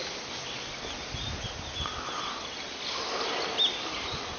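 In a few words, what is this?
outdoor ambience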